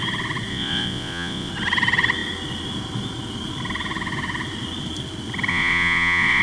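Frogs trilling at night: four pulsed trills, each half a second to a second and a half long, the last the longest, over a steady high-pitched chorus.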